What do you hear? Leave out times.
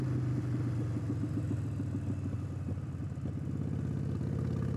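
2017 Harley-Davidson Iron 883 Sportster's air-cooled 883 cc V-twin in Stage 1 tune, with Vance & Hines Shortshots exhaust, Fuel Pak FP3 and a cold air intake.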